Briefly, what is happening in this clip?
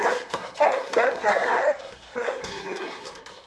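A dog barking repeatedly, in several loud bursts.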